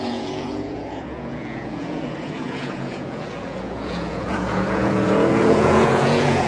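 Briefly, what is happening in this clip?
Modified race cars lapping a short oval track, their engines running hard throughout.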